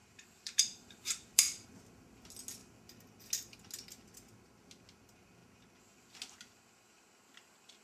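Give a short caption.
Metal parts of a full-metal gas blowback Colt 1911 airsoft pistol clicking and clinking as they are fitted back together during reassembly. The clicks come irregularly.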